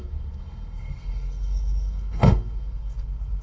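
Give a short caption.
Nahvalur Schuylkill fountain pen's double-broad steel nib writing upside down on notebook paper, quietly and smoothly. Three sharp clicks punctuate it.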